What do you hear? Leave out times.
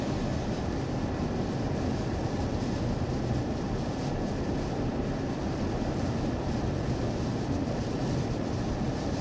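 Steady drone of a car driving on a wet highway, heard inside the cabin: tyres on wet pavement and engine hum, with rain and wind against the car.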